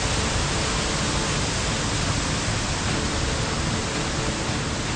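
Waterfall rushing steadily, a constant dense noise with no breaks.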